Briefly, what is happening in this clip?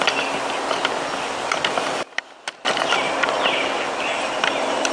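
Many bees foraging in a flowering holly tree, a steady low buzzing hum.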